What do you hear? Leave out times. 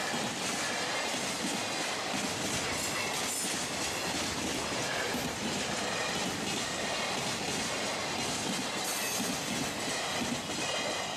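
A fast freight train's container wagons rushing past, the wheels beating a rapid, steady clickety-clack over the rail joints with a heavy rumble beneath.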